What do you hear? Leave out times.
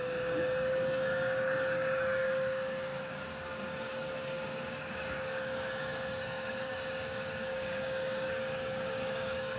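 Upright bagless vacuum cleaner running steadily as it is pushed over carpet, its motor holding one steady whine.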